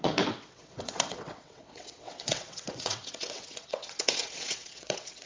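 Plastic wrapping on a pack of baseball cards crinkling and crackling as it is handled and opened, in irregular bursts, loudest just after the start.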